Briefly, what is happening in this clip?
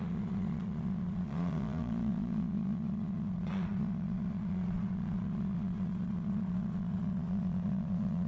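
Ferrari F430's V8 engine running at low revs, its pitch wandering up and down.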